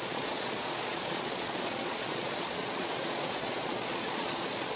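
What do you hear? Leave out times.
Waterfall pouring down a rock face onto boulders: a steady rush of falling water.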